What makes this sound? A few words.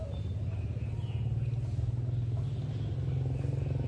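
engine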